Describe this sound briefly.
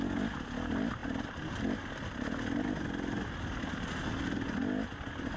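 KTM dirt bike engine being ridden hard.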